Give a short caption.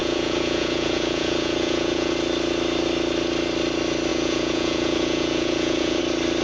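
Homemade bandsaw mill cutting a board off a squared log, its engine running steadily under load with the band blade running through the wood.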